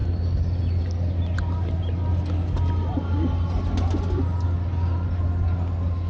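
Domestic pigeons cooing over a steady low hum.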